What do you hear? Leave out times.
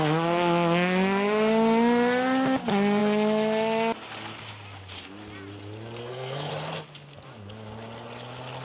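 Rally cars passing one after another at speed, each engine's pitch climbing through the gears and dropping back at every upshift.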